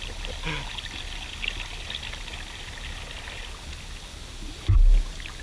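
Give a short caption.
Kayak paddling on calm water: paddle blades dipping and splashing.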